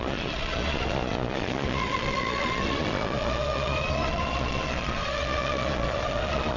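Go-kart motor running under throttle, its pitch climbing slowly as the kart gathers speed, then dropping near the end as it slows. A heavy low rumble of wind and track noise sits under it.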